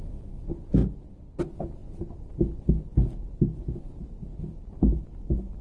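Hands handling and smoothing a fabric garment: soft rustling with irregular light knocks, the sharpest about half a second in.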